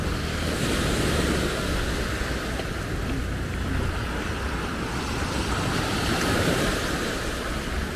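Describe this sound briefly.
Small waves breaking and washing up over the sand.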